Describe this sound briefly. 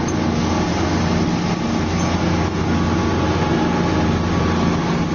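Boat engine running steadily at cruising speed, a constant low drone, with the rush of wake, spray and wind over the hull.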